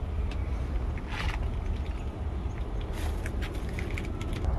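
Low, unsteady outdoor rumble with a few brief rustles and light clicks. A short steady high note sounds near the end.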